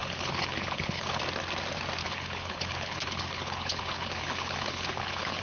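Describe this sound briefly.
Steady heavy rain falling, a continuous hiss with patter.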